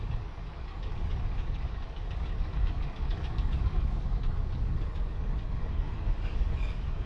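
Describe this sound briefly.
A two-car diesel railcar rumbles as it moves slowly over hand-set points into a siding.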